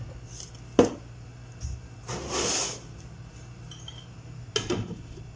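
Cookware being handled at a wok: a sharp knock about half a second in, a short hissing rustle near the middle, and a lighter knock about four and a half seconds in, over a low steady hum.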